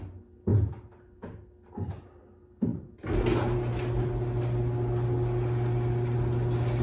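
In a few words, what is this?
garage door opener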